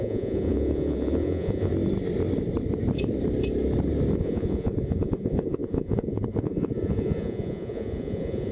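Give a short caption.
250 cc motorcycle engine running at low speed as the bike rolls through town traffic, heard from a camera mounted on the bike, with rumbling noise on the microphone.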